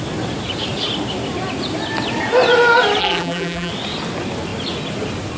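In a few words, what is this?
gunshot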